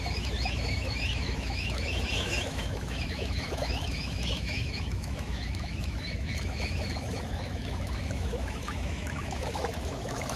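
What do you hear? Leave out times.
Wind rumbling on the microphone over water lapping and trickling at a shallow sandy beach.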